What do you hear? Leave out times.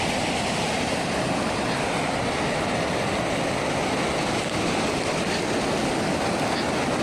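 Water rushing steadily out of a concrete weir's row of culvert outlets and down a rocky channel, loud enough to drown out a voice.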